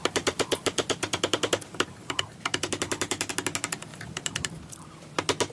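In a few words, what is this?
power chisel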